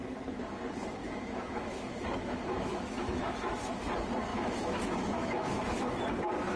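Stanier 8F steam locomotive 48773 and its coaches rolling past tender-first, wheels rumbling on the rails with sharp clicks over the rail joints, growing louder as it draws alongside.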